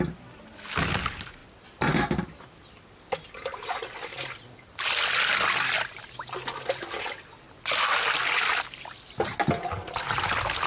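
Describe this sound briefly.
Water splashing and trickling as small fish are washed and rubbed by hand in a plastic basin, water dripping off them as they are lifted out.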